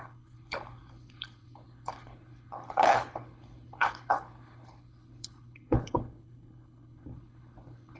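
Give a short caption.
Kitchen handling sounds: irregular knocks, taps and clinks of utensils and containers on a counter over a steady low hum.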